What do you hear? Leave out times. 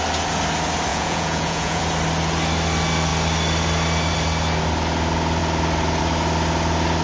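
Engine-driven TimberKing band sawmill running steadily while its blade cuts through two pine logs at once.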